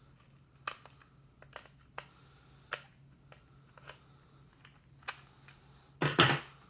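Light clicks and small knocks of a screwdriver working screws in a plastic Trimline telephone handset, with a louder double knock about two-thirds of the way through. A faint steady low hum underneath.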